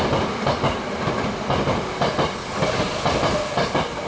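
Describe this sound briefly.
Electric commuter train passing, its wheels clicking rapidly over rail joints.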